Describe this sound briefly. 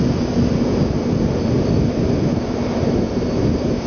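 A camera drone's electric motors and propellers buzzing at a steady pitch, heard from on board.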